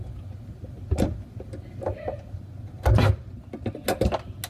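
Scattered knocks and clatters of hardware being worked loose while an old kitchen faucet is taken out from under the sink. One knock comes about a second in, a louder clatter about three seconds in, then a few quick clicks.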